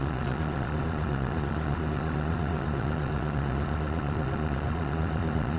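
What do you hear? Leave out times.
Mobile crane's diesel engine running steadily at idle, a constant low hum.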